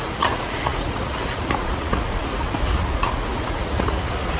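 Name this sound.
tennis ball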